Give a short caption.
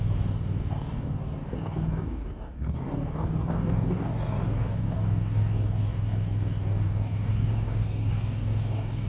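Argo 6x6 amphibious ATV engine running steadily under way.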